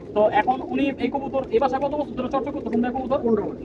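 Domestic pigeons cooing in a loft, with men talking over them.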